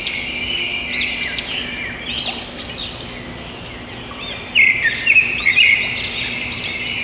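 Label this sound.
bird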